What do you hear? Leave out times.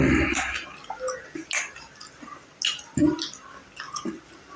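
Close-up eating sounds.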